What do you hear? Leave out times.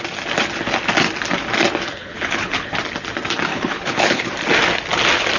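Clear plastic bag of yarn crinkling and rustling in irregular bursts as it is opened and handled.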